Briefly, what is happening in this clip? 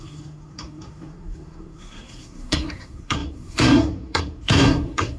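Hammer blows on a roller drive chain laid on a wooden block in a bench vise: about nine sharp metallic strikes, some in quick pairs.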